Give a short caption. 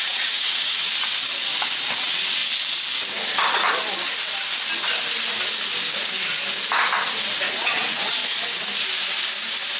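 Sea bream fillets sizzling on a hot teppanyaki steel griddle, a steady frying hiss, with metal spatulas now and then clicking and scraping on the plate as the fish is turned.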